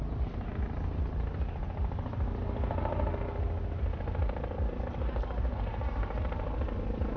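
City street ambience: a steady, rumbling low noise with indistinct voices in the background.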